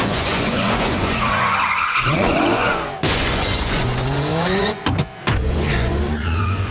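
Action-film chase sound mix: car and motorcycle engines revving up and down, with tyres skidding. A couple of sharp impacts come a little after four and a half seconds in.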